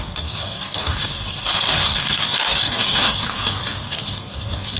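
Crinkling and rustling of foil-faced insulation wrap and plastic gloves as hands press strips of adhesive tape onto the wrapped car battery, with small clicks, loudest from about two seconds in.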